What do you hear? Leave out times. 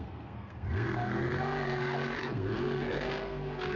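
Monster truck's supercharged V8 engine revved hard again and again in short bursts, its pitch sweeping up and down as the truck spins and wheelies on the dirt.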